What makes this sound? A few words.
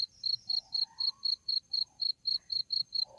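cricket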